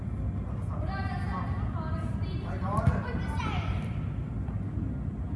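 Children's voices calling out during futsal practice over a steady low background rumble. There are several short high-pitched calls around the middle, one of them falling in pitch. A single thump comes a little past halfway.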